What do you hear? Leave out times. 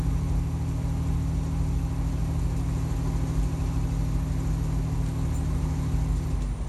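Semi truck's diesel engine and road noise heard inside the cab at highway speed: a steady low drone.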